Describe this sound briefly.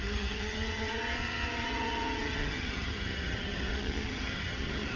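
Arctic Cat snowmobile engine running at speed, its pitch sagging and climbing again as the throttle is eased and reopened, with two deeper dips. A steady rush of wind runs underneath.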